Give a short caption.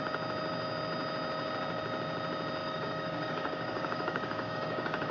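Helicopter heard from inside the cabin: the rapid, even chop of the rotor blades under a steady whine, running at a constant level throughout.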